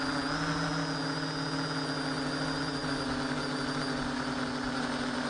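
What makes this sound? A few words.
drone motors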